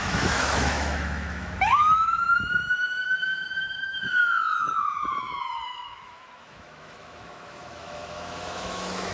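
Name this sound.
ambulance siren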